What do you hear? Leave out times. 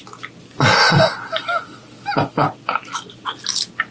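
A person eating angel hair pasta.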